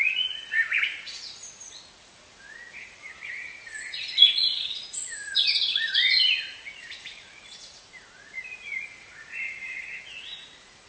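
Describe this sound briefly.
Wild songbirds singing.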